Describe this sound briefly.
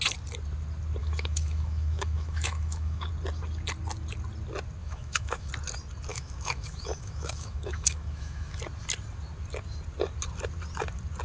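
A person chewing and biting a mouthful of Thai papaya salad close to the microphone: a quick, uneven run of crisp crunches and wet mouth clicks, over a steady low rumble.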